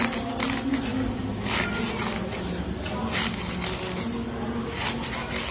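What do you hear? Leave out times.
Scissors cutting through folded paper.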